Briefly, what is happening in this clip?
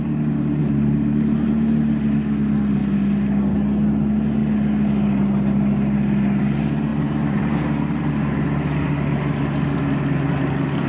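M24 Chaffee light tank driving on dirt, its twin Cadillac V8 engines running steadily.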